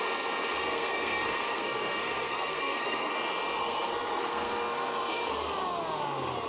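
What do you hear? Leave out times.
Electric grain mill's 1 kW, 19,000 rpm motor running at full speed with a steady high whine.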